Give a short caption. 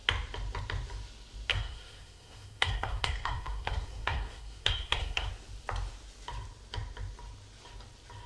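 A bundle of wooden disposable chopsticks stirring crumbled tofu in a stainless steel pot over high heat: irregular knocks, clicks and scrapes against the pot over a faint sizzle and a steady low rumble.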